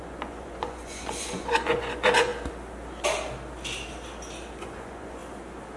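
Scattered light taps, clicks and scrapes of children's play-dough tools against plastic trays, busiest about one and a half seconds in.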